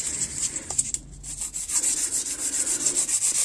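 Hand nail file stroking back and forth across the side of a long artificial nail extension. The strokes are light and uneven at first, then from about halfway become quick and regular.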